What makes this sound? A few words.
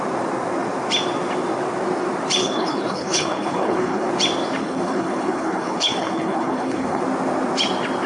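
bird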